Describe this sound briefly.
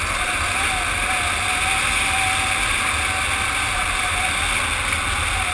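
Motorcycle engine running at riding speed on a dirt track, its pitch wavering up and down with the throttle, under a heavy rumble of wind on the microphone.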